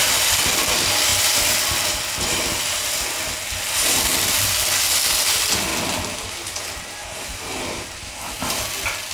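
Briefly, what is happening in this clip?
Multigrain cheela batter sizzling on a hot tawa as a steel spoon spreads it out into a round.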